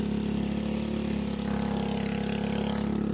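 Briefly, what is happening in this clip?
Go-kart's small engine running as it is driven.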